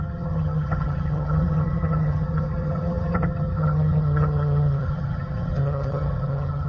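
Motor grader's diesel engine running steadily under load while its moldboard cuts and rolls dirt into a windrow, heard from inside the cab. A wavering whine rides over the engine rumble, with a few sharp clicks and knocks.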